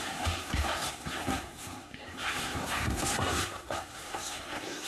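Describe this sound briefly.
An English Bulldog puppy and an adult bulldog panting and breathing noisily as they play-wrestle, with short scuffles.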